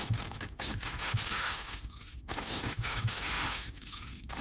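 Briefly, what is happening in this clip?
Loose LEGO plastic pieces clicking and rattling against each other and the tabletop as they are gathered, mixed with the crinkling of a clear plastic parts bag being handled.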